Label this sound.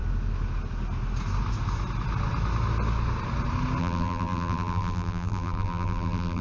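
truck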